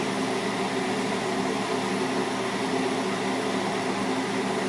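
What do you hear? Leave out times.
A glassworking bench torch burning steadily with an even hiss, over a constant motor hum.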